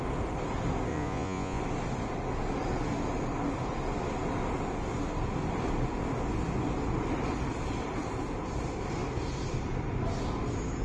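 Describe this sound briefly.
Steady running noise of an MTR M-Train heard from inside the car as it travels through a tunnel: wheels on rail and the car's running gear making an even, continuous din.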